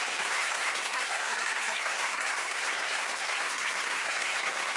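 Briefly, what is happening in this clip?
Audience applauding.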